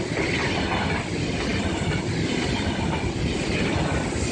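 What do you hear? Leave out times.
ICE high-speed electric train passing close by at speed, its wheels clattering over the rails and crossing.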